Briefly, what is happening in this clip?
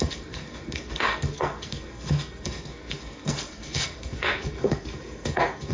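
Metal fork shredding boiled chicken breast in a stainless steel bowl.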